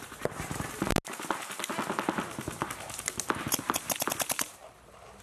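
Paintball markers firing rapid strings of shots, fast irregular pops from more than one gun, until the firing stops near the end.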